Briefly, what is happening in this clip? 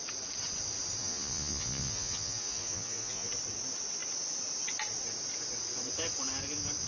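A steady, high-pitched insect chorus, a continuous shrill drone, with a few scattered sharp clicks or knocks.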